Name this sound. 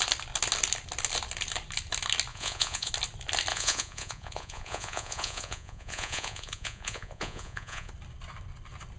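plastic packaging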